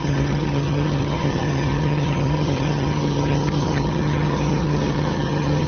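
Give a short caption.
Yamaha 115 outboard motor running at speed and holding a steady pitch, mixed with the rush of wind and churning wake water.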